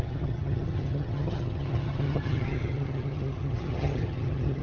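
Steady low rumble of a moving train, heard from at its window, with trucks passing on the road alongside.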